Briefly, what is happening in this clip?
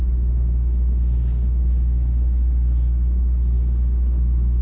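Scania truck's diesel engine running at low speed, heard inside the cab as a steady low drone, with scattered faint clicks and knocks from the cab.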